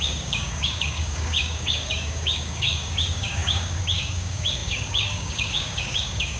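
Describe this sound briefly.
Forest ambience.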